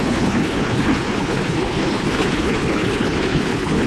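Steady rush of water from a shallow stream run flowing over rocks.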